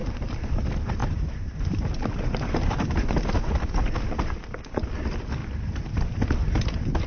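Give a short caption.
Specialized Stumpjumper mountain bike riding fast down a dirt singletrack: tyres rumbling over dirt and roots, with the chain and frame rattling and clattering over bumps, and wind on the microphone.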